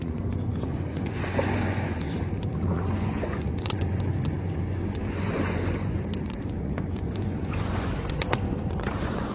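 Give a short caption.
Wind gusting over the microphone, swelling and fading, over a faint steady low engine hum, with a few sharp clicks.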